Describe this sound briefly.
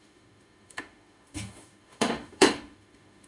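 About six separate knocks and clunks of a plate and raw chicken pieces against the plastic bowl of a food processor as the chicken is tipped in, the last few loudest.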